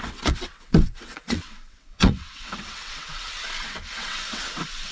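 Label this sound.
hammer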